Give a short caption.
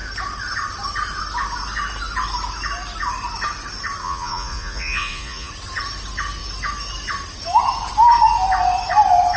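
Forest birdsong: several birds calling.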